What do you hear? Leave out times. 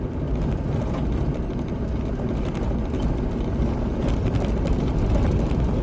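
Four-wheel-drive vehicle driving on a gravel road: steady engine and tyre-on-gravel noise, with a few sharp knocks.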